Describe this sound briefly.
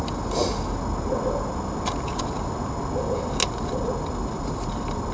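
A steady low background rumble with scattered faint clicks and ticks at irregular moments.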